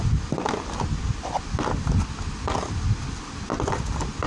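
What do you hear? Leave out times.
A dozen or so irregular hollow knocks and taps of hands and small objects against a cardboard shoebox.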